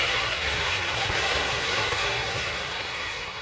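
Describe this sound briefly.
Airplane engines of a low-flying aircraft passing.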